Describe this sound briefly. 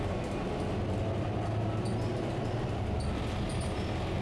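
Scania K230UB double-decker bus, heard from on board.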